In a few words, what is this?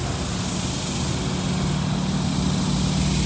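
engine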